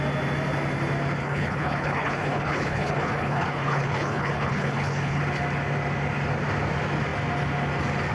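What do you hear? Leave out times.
Steady diesel engine drone of a Tamper P811S track renewal train's tie-handling gantry crane as it travels along the flatcars of concrete ties.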